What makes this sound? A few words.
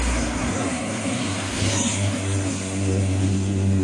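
motor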